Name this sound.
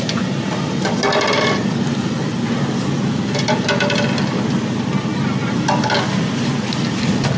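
eggs in pot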